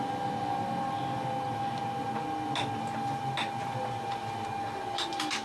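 Electric S-train running with a steady electric whine over a low rumble. A few short clicks come through, several close together near the end.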